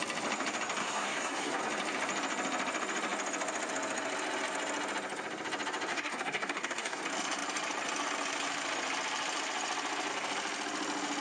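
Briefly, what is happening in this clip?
Vibratory compaction bucket (Tenatsu-ō) on a 0.8 m³ backhoe, vibrating against loose soil with a fast, dense rattle as it compacts the fill.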